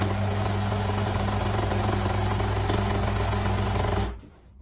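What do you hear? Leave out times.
Overlock sewing machine (serger) running, stitching and finishing the raw edge of linen fabric.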